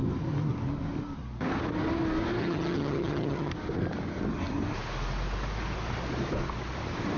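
Pajero Sport's diesel engine running under load off-road, its pitch wavering, mixed with wind noise on the microphone. The sound changes abruptly about one and a half seconds in and again about four and a half seconds in.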